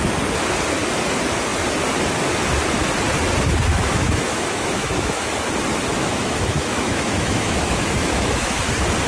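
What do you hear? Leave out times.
Fast creek water rushing and splashing over rocks in white-water rapids, a steady loud hiss.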